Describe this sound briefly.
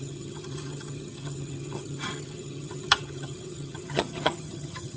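Wrench and plastic air-conditioner blower parts being worked and handled: scattered sharp clicks and clanks.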